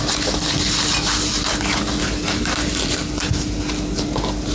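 Thin paper wrapping crinkling and rustling as it is pulled off a stainless steel angle valve. It is dense at first, then thins to a few separate crackles and clicks.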